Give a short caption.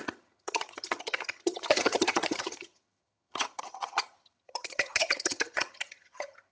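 Clear jelly slime squelching and popping as it is squeezed out of plastic jars and kneaded by hand, in a series of short bursts of wet clicking and crackling with quiet pauses between them.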